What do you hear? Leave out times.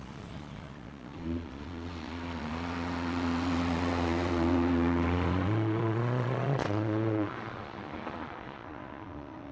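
Several sports cars accelerating away one after another, starting with a Honda Civic Type R.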